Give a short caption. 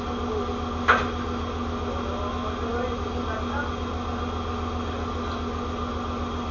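Ship's machinery running with a steady, deep hum that holds several fixed pitches.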